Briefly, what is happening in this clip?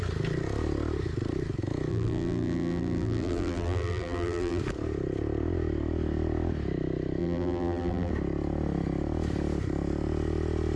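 Enduro motorcycle engine running while riding, its pitch rising and falling a little with the throttle, with a few short knocks.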